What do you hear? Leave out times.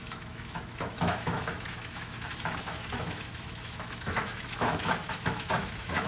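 Bulldozer's diesel engine running steadily while gravel crunches and clatters as it is pushed.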